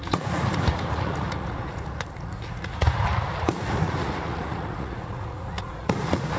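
Aerial firework shells bursting in the sky with about six sharp bangs, the loudest about two and a half seconds in and two more close together near the end, over a continuous low rumble.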